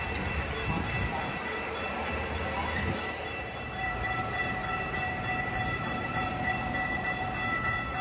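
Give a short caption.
A Metra bilevel commuter train rolling along the platform and pulling away.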